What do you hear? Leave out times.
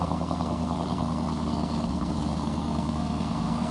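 Supercharged 5.0 V8 of a Shelby Terlingua Mustang idling steadily on a cold start.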